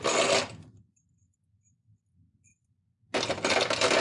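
Metal nails rattling and clinking together in two bursts of about a second each, one at the start and one near the end, as the nails are handled and emptied out between loadings.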